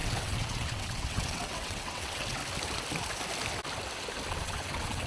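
Plastic paddle wheels of children's hand-cranked paddle boats churning and splashing water in a shallow pool, a steady run of sloshing and trickling.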